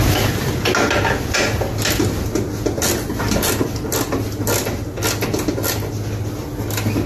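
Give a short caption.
Metal clinks and ticks of a wrench working the bolts on an ATV's rear axle bearing carrier, irregular.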